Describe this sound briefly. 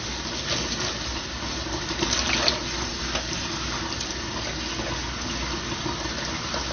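Kitchen faucet running steadily into a stainless steel sink, the stream splashing over a child's head as shampoo is rinsed out of his hair. It grows briefly louder now and then.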